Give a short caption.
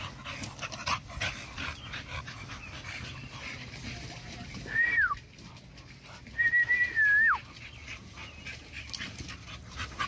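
American Bully dogs panting and snuffling at close range.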